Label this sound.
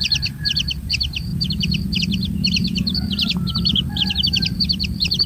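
nestling bird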